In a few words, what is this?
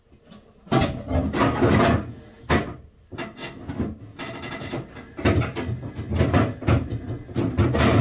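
handling noise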